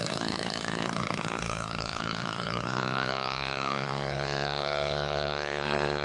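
Piston engine of a large-scale propeller model aircraft running at low throttle as it taxis, a steady engine note that dips slightly about two and a half seconds in.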